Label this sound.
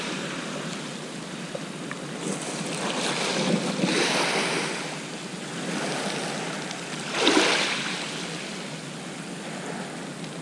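waves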